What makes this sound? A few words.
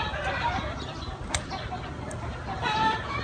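chicken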